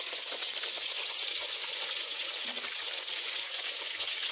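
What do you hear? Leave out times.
Pieces of fish deep-frying in a wide aluminium pan of hot oil over a wood fire.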